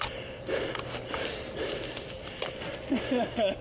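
Mountain bike riding past on a dirt trail: tyres rolling over dirt and dry leaves, with scattered sharp clicks and rattles from the bike. A short burst of voice near the end.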